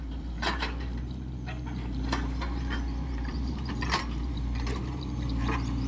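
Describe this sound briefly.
SANY SY55C mini excavator's diesel engine running steadily, with repeated sharp metallic clanks and knocks from the bucket, boom linkage and steel tracks as it works in wet mud.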